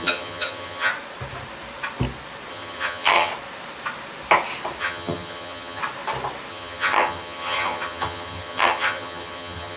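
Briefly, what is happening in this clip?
Kitchen knife cutting boiled potatoes on a wooden chopping board: irregular knocks of the blade on the board and soft clicks.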